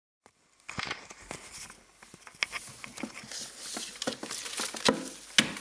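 Handling noise picked up by a Nikon D3200's built-in microphone: irregular rustling, clicks and knocks as the camera is moved about, starting about a second in, with two sharper knocks near the end.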